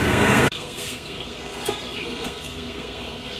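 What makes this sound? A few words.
street ambience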